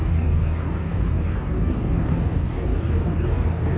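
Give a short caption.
Steady engine drone and road noise inside the cabin of a Suzuki car running on a Honda 125 motorcycle carburetor while driving at road speed.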